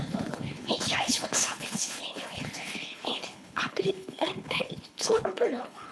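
A boy whispering close to the microphone, with a few softly voiced words in the second half.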